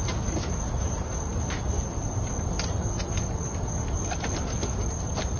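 Steady high-pitched insect chorus, one unbroken shrill drone, with a few faint clicks and knocks.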